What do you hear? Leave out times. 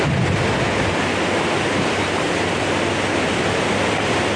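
Outdoor ambience.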